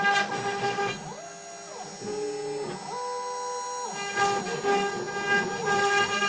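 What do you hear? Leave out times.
CNC router spindle running with a steady high whine while a conical carving bit cuts into a weathered wooden beam. The sound grows louder and noisier in stretches as the bit cuts, and in the quieter gaps the machine's motors whine at tones that step up and down in pitch as it moves.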